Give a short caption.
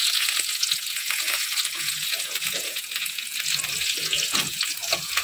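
Flour-dough vegetable rolls frying in hot oil in a pan: a steady bubbling sizzle, with occasional light clicks as a ladle turns them.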